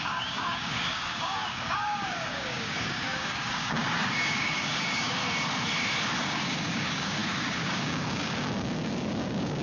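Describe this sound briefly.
Jet-powered school bus's F-4 Phantom jet engine, a General Electric J79 turbojet, run up to full power for a drag run.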